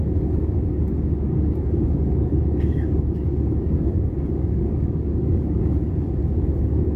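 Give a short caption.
Steady low roar inside the cabin of an Airbus A321 in flight, engine and airflow noise heard at a window seat.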